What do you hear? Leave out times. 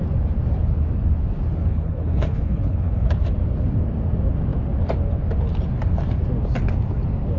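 Open-air ambience with a steady low rumble, and a few sharp clicks of plastic cassette tape cases being picked up and handled.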